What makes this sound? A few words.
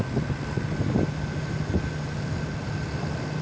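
tractor engine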